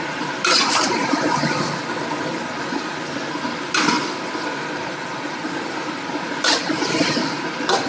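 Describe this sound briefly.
Thick, creamy chicken curry simmering in a pot, a steady bubbling hiss broken by scattered pops and clicks.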